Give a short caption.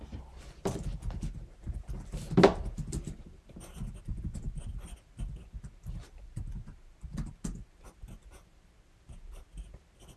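Pencil writing on notebook paper.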